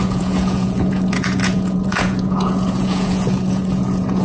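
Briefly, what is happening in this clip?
King crab legs being cracked and pulled apart by hand and chewed.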